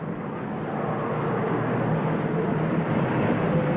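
Street traffic noise with a motor vehicle engine running, growing steadily louder.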